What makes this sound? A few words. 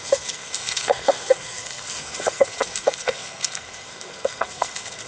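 chicken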